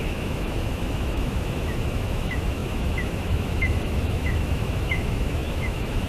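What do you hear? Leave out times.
Forest ambience with a steady high hiss.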